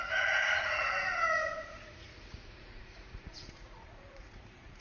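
An aseel rooster crows once, a single call about two seconds long that starts a little way in and drops in pitch as it trails off.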